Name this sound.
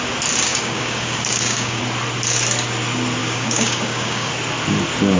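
ratchet wrench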